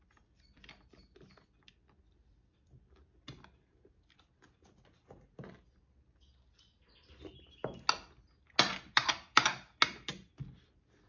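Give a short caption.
Sounds of a person eating a meal of rice and pork by hand and with a spoon.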